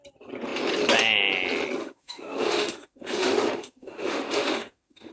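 A voice imitating an engine with a buzzing 'brrrm', in about six short bursts with brief pauses between them, as if driving the toy car.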